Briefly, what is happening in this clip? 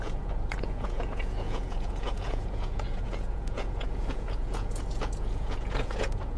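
Close-up chewing of battered fried fish, with irregular small wet clicks and smacks from the mouth. Underneath is the steady hum of the car's air conditioning running on full blast.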